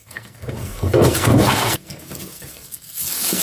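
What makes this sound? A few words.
sink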